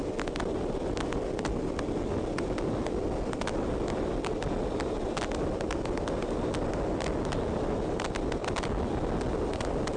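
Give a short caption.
Wind rushing over the microphone of a moving motorcycle, a KTM Duke 250, with engine and road noise underneath. The rush is loud and steady, with frequent small crackles.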